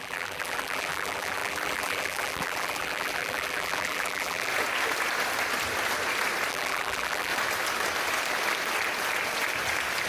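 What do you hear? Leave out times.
Concert audience applauding steadily, a dense patter of clapping.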